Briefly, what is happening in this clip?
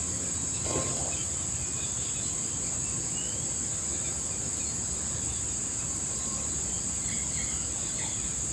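Insects keeping up a steady high-pitched drone over otherwise near-silent forest ambience.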